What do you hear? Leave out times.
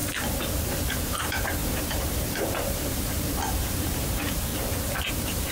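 Soft, irregular clicks and crackles of a person chewing small dried anchovies and green chili peppers with the mouth closed.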